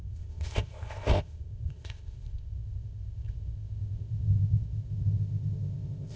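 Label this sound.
packaging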